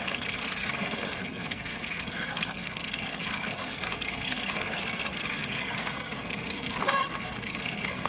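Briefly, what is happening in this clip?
Hand-cranked blower whirring steadily as it is turned, forcing air into the charcoal fire under roasting corn cobs.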